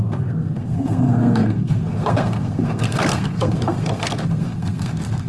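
Plastic-wrapped trading card packs sliding out of a cardboard box and being set down: rustling and crinkling, with a few sharp handling clicks about two and three seconds in, over a steady low hum.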